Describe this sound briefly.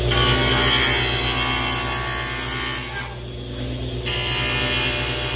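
Table saw running and ripping a thin plywood sheet.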